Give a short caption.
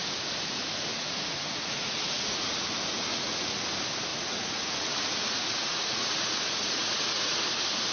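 Sea waves surging against coastal rocks.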